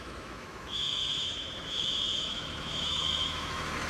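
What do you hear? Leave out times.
Building fire alarm sounding in the temporal-three pattern, the standard evacuation signal.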